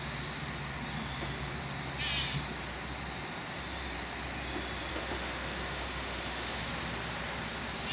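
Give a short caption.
A steady, high-pitched chorus of crickets and other insects, typical of early fall, with a couple of brief chirps over it.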